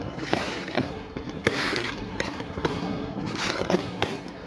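Fireworks going off: a run of sharp bangs and pops, roughly two a second, over the crackling of glittering bursts.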